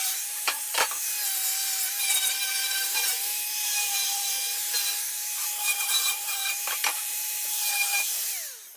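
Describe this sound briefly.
Angle grinder with an abrasive disc sanding paint off a steel welder cover, running with a high, steady whine over a grinding hiss.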